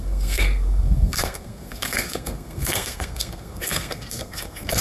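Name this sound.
plastic case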